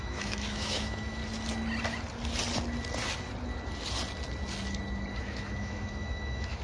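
The small brushed electric motor and gearbox of the SG1802 1/18-scale RC crawler running at low speed with a steady whine that wavers a little in pitch. Leaves crackle and rustle under its tyres.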